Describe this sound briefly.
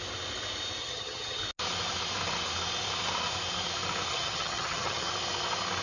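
Electric hand mixer running, its twin beaters whipping instant coffee, sugar and water in a glass bowl toward a foam.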